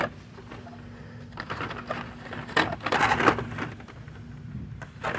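Cardboard-and-plastic blister packs of die-cast toy cars rustling and clicking as they are flipped through on a peg hook, with a busier burst of rattling about three seconds in.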